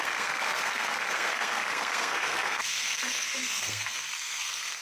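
Bacon-wrapped beef tenderloin steaks sizzling in a cast-iron skillet, a dense crackling fry that drops suddenly to a much fainter sizzle about three seconds in.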